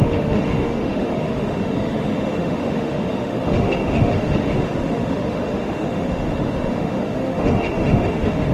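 Ocean surf breaking steadily, with a seabird calling in quick series of about six short, high notes, three times about four seconds apart.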